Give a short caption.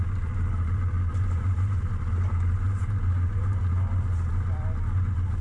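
Boat's outboard motor running at a steady idle: an even, unchanging low hum.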